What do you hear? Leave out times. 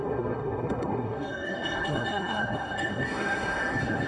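MLW S3 diesel switcher locomotive running as it moves slowly past and over a street crossing.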